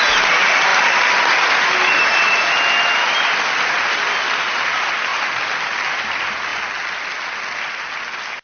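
Roadside spectators applauding the passing riders. The clapping slowly fades, then cuts off abruptly near the end.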